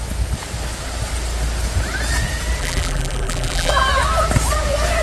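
Steady hiss of heavy rain pouring down, growing slightly louder, with faint distant shouts of voices around the middle and near the end.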